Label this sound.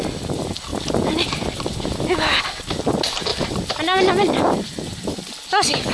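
vocal calls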